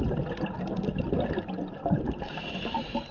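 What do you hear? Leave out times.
Scuba regulator breathing underwater.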